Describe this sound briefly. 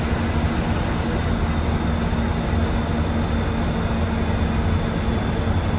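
Steady, even drone of a bus's engine and tyres on the highway, heard from inside the cabin.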